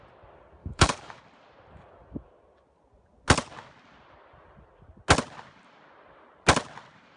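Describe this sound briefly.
Semi-automatic AR-15-style rifle firing, each shot sharp with a long echoing tail.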